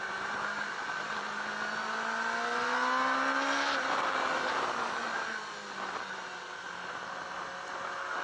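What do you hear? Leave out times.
Yamaha R6 inline-four engine on track, heard from a camera on the bike.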